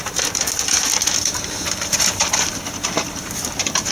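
Ferret dooking: quick runs of soft clucks that come in short irregular clusters, mixed with small clicks of it moving about.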